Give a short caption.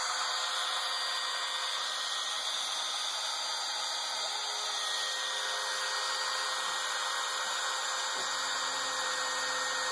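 Wood router switching on and spinning up to a steady high whine, running in a home-built drawer-slide CNC machine as it cuts into pine.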